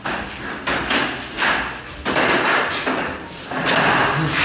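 Bundles of galvanized steel drywall profiles being set down and slid onto a stack, metal clattering and scraping in a run of short bursts, with a sharp clank about four seconds in.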